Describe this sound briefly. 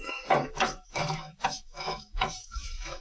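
Light, irregular clicks and knocks of hand tools and car parts being handled while the anti-roll bar bolts are taken out.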